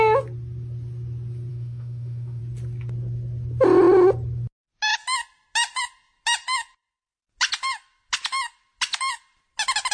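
A cat meows twice, once at the start and again about four seconds in, over a low steady hum. Then very young kittens mew in short, high, squeaky cries, mostly in pairs, ending in a quick run of rapid mews.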